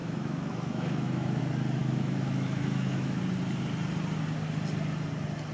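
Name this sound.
vehicle engine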